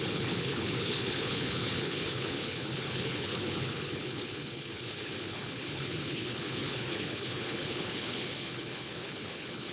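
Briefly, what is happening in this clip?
Gas turbine engine of a modified pulling tractor running steadily: a high thin whine over a loud rushing exhaust.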